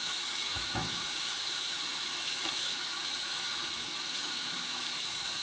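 Kitchen faucet running in a steady stream into a sink, the water splashing over gloved hands and the metal cabinet hardware being rinsed under it. A faint knock about a second in.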